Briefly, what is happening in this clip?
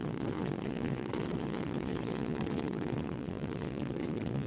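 A fireworks display going off continuously: a dense, steady rumble of distant bursts and crackle.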